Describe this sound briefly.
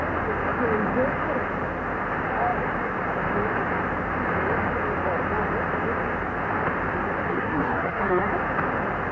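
Weak shortwave AM broadcast of Radio Congo on 6115 kHz, heard through a Kenwood TS-2000 receiver: a faint voice buried in steady static. The audio stops sharply at about 3 kHz, the receiver's AM filter.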